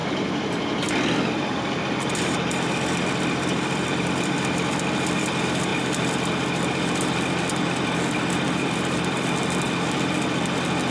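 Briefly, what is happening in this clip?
Arc welding along a crack in a steel combine axle housing.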